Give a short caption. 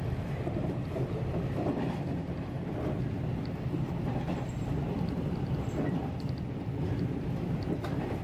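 A 415 series electric train running, heard from inside its leading cab: a steady low rumble of wheels on rail with faint scattered clicks.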